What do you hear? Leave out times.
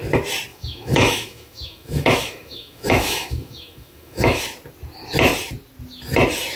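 Kitchen knife slicing pickled gherkins on a bamboo cutting board.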